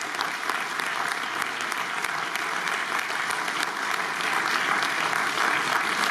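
Audience applauding steadily, many individual claps blending together.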